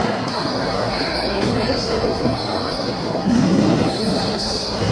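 Basketball game sounds: sneakers squeaking on the hardwood court and the ball bouncing, over a steady murmur of crowd voices.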